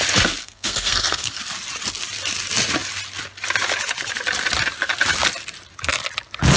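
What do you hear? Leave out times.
Plastic bubble wrap crinkling and rustling as it is handled and pulled away.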